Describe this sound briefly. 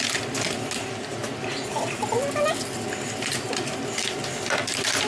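Hands rubbing seasoning into raw chicken wings in a disposable aluminium foil pan: irregular squishing of the meat with crinkling and clicking of the thin foil tray. The handling comes in two clusters.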